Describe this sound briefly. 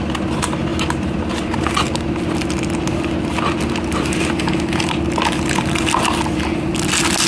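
Plastic packaging crinkling and tearing as a phone box is unpacked, with scattered clicks and taps from the box and its parts being handled.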